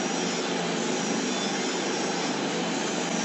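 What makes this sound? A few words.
roll forming machine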